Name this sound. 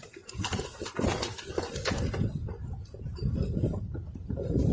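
ATV engine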